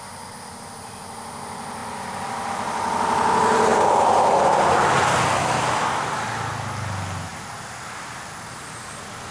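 A car passing by on the road: it grows louder from about a second in, is loudest about four seconds in, and fades away by about seven seconds in.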